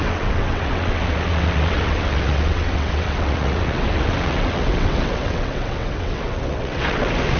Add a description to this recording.
On the beach, Sound of the waves, Zoom H6 +Rode NT4